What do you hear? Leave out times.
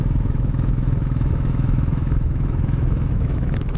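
Royal Enfield Classic 350's single-cylinder engine running steadily while riding.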